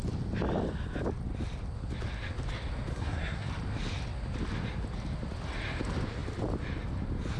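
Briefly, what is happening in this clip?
A horse's hoofbeats on grass as it moves at speed, under heavy wind noise on the helmet-mounted microphone.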